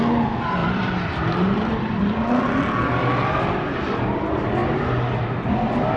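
Drift cars sliding around a track, their engines revving up and down in pitch as they hold the slide, over the steady noise of tyres skidding.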